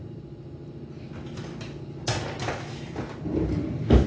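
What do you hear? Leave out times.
Kitchen cupboard and crockery knocks: a string of separate knocks and clatters as a plate is fetched and set down on the counter, over a steady low hum.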